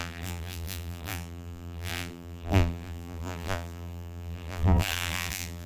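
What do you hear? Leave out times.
Kitchen knife tapping and scraping against the rim of a disposable aluminum foil pan while excess puff pastry dough is cut away: scattered sharp clicks and knocks.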